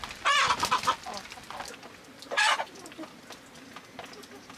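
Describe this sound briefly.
Domestic chickens clucking.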